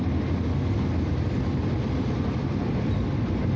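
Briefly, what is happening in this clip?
Steady in-car noise while driving on a wet road: engine running and tyres on wet tarmac.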